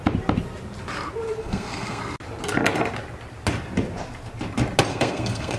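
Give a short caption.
Metal baking pan and metal serving trays being handled on a table and a wooden cutting board, giving a series of knocks and clanks as the pan is set down and turned over onto a tray.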